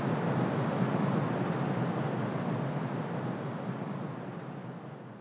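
Steady white noise, a rushing hiss heaviest in the low end, that fades out over the last three seconds.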